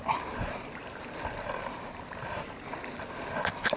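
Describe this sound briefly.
Magnet-fishing rope being hauled in hand over hand over a wooden bridge railing: faint handling rustles over a steady low hiss.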